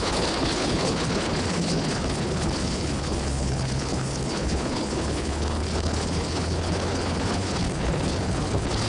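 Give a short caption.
Classic racing sidecar outfit's engine running hard at speed, heard under heavy wind rush on the microphone.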